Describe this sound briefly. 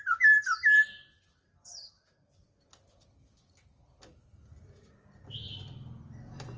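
Caged black-throated laughingthrush singing in short, loud bursts of clear whistled notes, some phrases a quick run of four or five falling whistles, with pauses between phrases.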